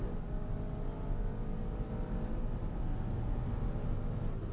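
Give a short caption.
Supercharged Subaru BRZ's 2.0-litre flat-four engine, heard from inside the cabin while driven hard on track. It climbs in pitch under acceleration and drops back on lifts and shifts, several times over.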